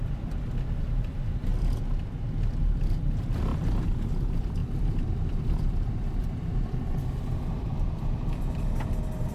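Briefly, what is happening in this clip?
Pickup truck driving on a dirt road, heard from inside the cab: a steady low rumble of tyres and engine.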